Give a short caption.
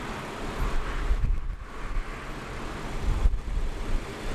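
Gusty wind buffeting the microphone: a steady rush with rumbling gusts, broken by a few brief drops in level.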